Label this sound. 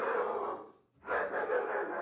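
dog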